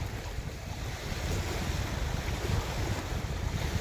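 Wind buffeting the microphone in a steady low rumble, over small bay waves washing against shoreline rocks.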